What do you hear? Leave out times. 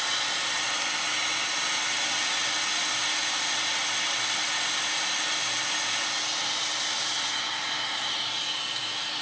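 Hot air rework station blowing a steady stream of air onto a circuit board, heating the pads of a removed component.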